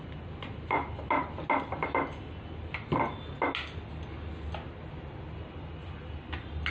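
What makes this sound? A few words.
rolling pin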